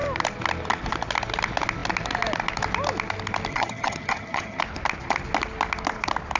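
A small group of people clapping: quick, irregular claps that keep up steadily throughout.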